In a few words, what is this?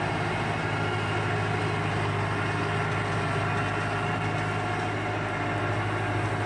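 tractor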